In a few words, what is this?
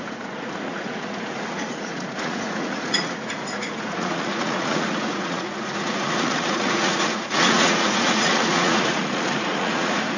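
rain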